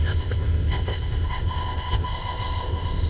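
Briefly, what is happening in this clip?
Meeting-room tone.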